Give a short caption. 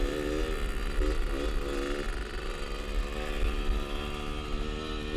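Small trail motorcycle's engine running under the rider.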